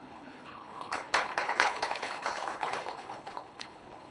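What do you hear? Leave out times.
Audience applauding briefly.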